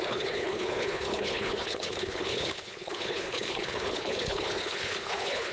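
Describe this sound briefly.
Mountain bike running fast down a dirt trail: steady tyre noise on dirt and gravel, with the bike rattling and knocking over bumps.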